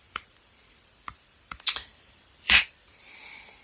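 Phone handling noise close to the microphone: about six short, sharp clicks and taps, the loudest about two-thirds of the way in, followed by a faint brief rustle.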